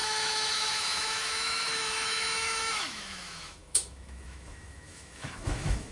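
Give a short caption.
Electric OO gauge model railway turntable's small motor whining steadily as it turns the bridge with a locomotive on it.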